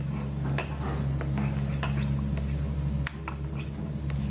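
A spoon stirring thick cake batter in a ceramic bowl, with scattered light clinks and scrapes against the bowl. Under it runs a steady low drone from road-repair machinery.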